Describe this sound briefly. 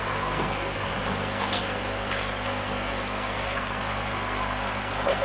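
Water sloshing and splashing as a hand moves through a shallow tub of fish, over the bubbling of aeration and a steady low hum, with a few sharper splashes along the way.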